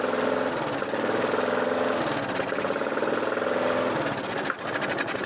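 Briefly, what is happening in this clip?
MTD Pro 158 cc push mower engine running, its speed rising and falling over and over, as it burns off the leftover oil in the cylinder after being hydro-locked.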